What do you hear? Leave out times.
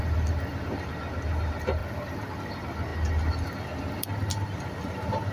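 A semi-truck's diesel engine running at low speed, a steady low rumble heard from inside the cab, with a few faint clicks.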